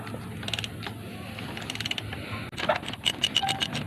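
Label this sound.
ratchet wrench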